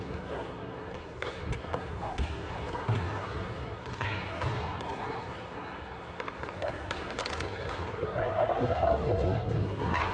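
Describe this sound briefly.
Ice hockey play heard from rinkside: sharp clacks of sticks striking the puck and each other, and knocks against the boards, with players shouting calls across the ice.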